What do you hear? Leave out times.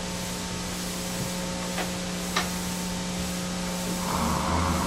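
Steady low electrical hum and hiss of the recording.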